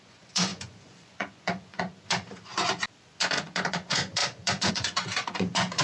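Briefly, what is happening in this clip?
Screwdriver prying the plastic front grille off an Altec Lansing AVS300 subwoofer cabinet.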